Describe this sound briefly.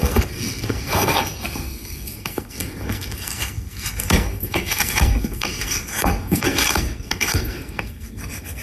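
Hoof knife paring the sole and frog of a horse's hoof: irregular short scraping cuts, one after another.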